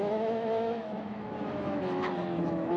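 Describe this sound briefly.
Sports car engines revved hard in a tunnel.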